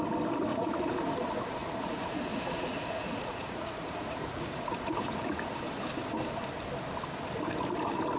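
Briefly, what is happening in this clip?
A scuba diver breathing through a regulator in a slow, regular cycle.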